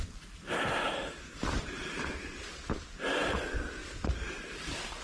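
A hiker breathing hard on an uphill climb, three heavy breaths about two and a half seconds apart, with the sharp taps of footsteps on the trail between them.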